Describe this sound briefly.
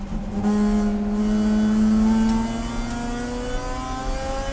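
A race car's rotary engine heard from inside the cockpit, working hard on track. Its note climbs and falls as the car accelerates, brakes and shifts.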